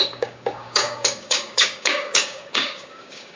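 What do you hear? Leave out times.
Irregular sharp metallic clicks and knocks of parts and tools as the bike's front wheel and axle bolt are fitted.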